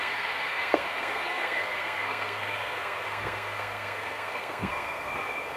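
Boeing 757-200's jet engines at low power as the airliner rolls slowly along the runway: a steady rushing hiss with a thin high whine, easing off slightly. A few short clicks are heard.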